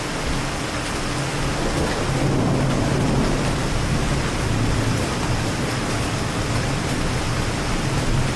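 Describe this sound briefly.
Steady rain falling in a city street, a continuous even hiss.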